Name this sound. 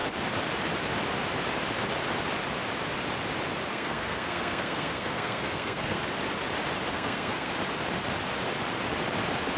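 hiss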